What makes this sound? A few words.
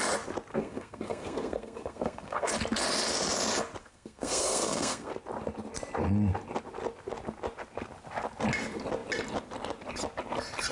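noodle slurping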